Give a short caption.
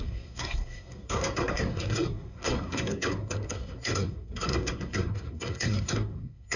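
Hand-work at a gas boiler's control valve: irregular metallic clicks, taps and scrapes of a flare wrench and fittings as the copper thermocouple line is routed and its nut tightened into the valve.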